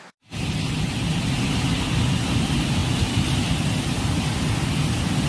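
A river in flood, with muddy water surging in a torrent under a bridge: loud, steady rushing with a deep rumble. It starts suddenly about half a second in and cuts off near the end.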